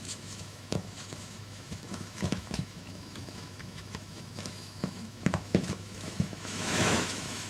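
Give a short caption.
Two Turkish Angora kittens playing on a quilted bedspread: soft, scattered taps and scuffs of paws on fabric with the rustle of a ribbon wand toy.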